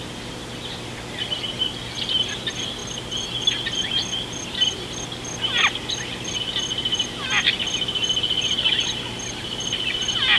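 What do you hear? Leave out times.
Several wild birds calling and chattering at once, with trills and repeated sharp downward-sweeping calls.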